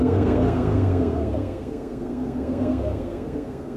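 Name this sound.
car engine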